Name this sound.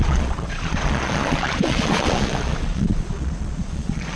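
sea waves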